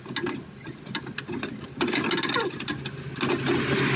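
Irregular small plastic clicks and taps from a boiler's control circuit board and its wiring connector clips being handled and pushed into place, with a brief rustle near the end over a faint low hum.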